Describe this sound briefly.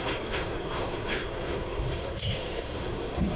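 Pastry brush dabbing ghee onto phyllo sheets in an aluminium pan: soft rustling and scraping of the thin dough, with a few light clinks and thuds against the pan.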